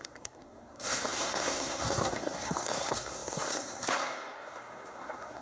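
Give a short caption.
Weco Pyro Cracker firecrackers: a handful of sharp clicks.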